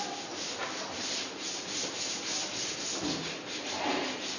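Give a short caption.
Chalkboard eraser rubbing back and forth across a chalkboard, wiping off chalk writing in quick, rhythmic strokes.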